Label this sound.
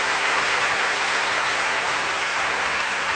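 applause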